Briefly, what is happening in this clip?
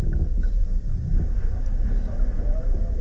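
Low, steady rumble of a boat under way, with scattered light clicks and knocks.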